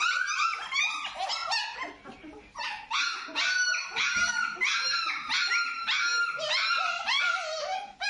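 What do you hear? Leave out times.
A litter of 17-day-old puppies whining and squealing: many short, high-pitched cries overlapping almost without a break.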